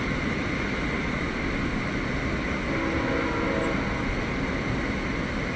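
Steady hum and hiss of a stationary VIA Rail Siemens Venture passenger train idling, with a faint tone briefly about two and a half seconds in.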